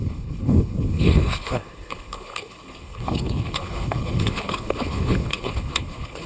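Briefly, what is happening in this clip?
Low rumbling wind and handling noise on an action camera's microphone, broken by scattered clicks and knocks as the camera is handled and adjusted.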